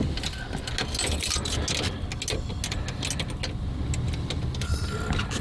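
Low, steady engine and road rumble inside the cabin of a 1953 Studebaker Commander. Over it come a run of light clicks and jingles as a hand works the dashboard knobs and switches.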